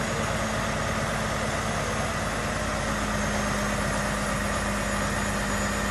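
Heavy truck diesel engine idling with a steady, even drone and a held low hum, with a faint high whine above it.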